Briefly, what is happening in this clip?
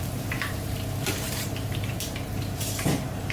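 Leftover cooking oil sizzling and crackling in a frying pan after breaded fish fillet has fried in it, with a constant scatter of small pops over a steady low hum.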